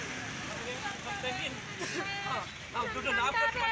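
Several people talking at once in the street, with one voice growing louder and clearer about halfway in, over a steady low rumble of a vehicle.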